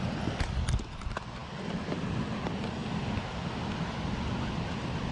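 Steady rush of spillway water churning and falling, with a few sharp clicks about a second in.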